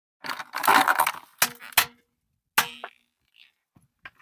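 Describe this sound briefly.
A car tyre pressing down on a plastic toy baby bathtub with a doll inside.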